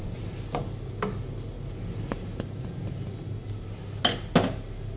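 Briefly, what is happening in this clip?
Wooden spoon stirring cluster beans in a large aluminium pot, knocking against the pot's sides as it goes.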